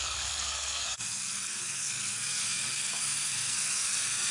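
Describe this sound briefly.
Chicken and masala sizzling steadily in hot oil in a pressure cooker as soaked basmati rice is dropped in. The masala has been cooked down until the oil separates.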